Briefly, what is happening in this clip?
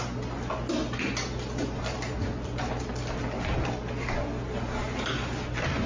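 A dog's claws clicking and scraping on wood, with a few faint knocks, as it squeezes through a small wall opening and slides down to the floor.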